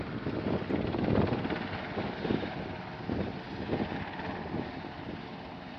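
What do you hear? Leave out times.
HM Coastguard search-and-rescue helicopter flying.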